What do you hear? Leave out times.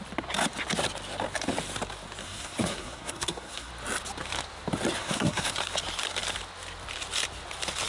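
A cardboard rifle box being opened and its contents unpacked: irregular rustling and crinkling of paper packaging and cardboard, with a few louder knocks and scrapes.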